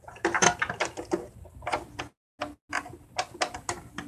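Plastic pieces of a Calico Critters boathouse being handled, giving a series of irregular clicks and knocks as parts are moved and snapped into place.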